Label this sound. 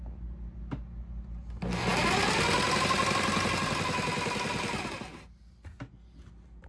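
jigsaw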